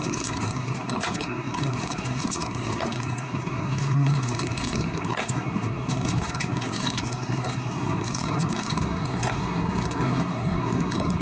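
Four short, sharp clicks a few seconds apart as milk-dipped biscuits are set down one at a time on a plastic tray, with faint handling noise between.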